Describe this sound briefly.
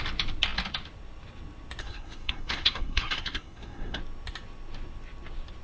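Typing on a computer keyboard.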